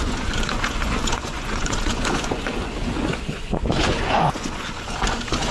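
Wind buffeting the microphone over the rumble of an Ibis Ripmo V2S mountain bike rolling down a dirt trail, with scattered clicks and knocks from the bike and tyres over the ground.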